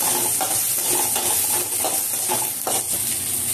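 Sliced onions sizzling in oil in a stainless steel kadai, with a spatula stirring them in repeated scraping strokes against the pan, about two to three a second, thinning out near the end.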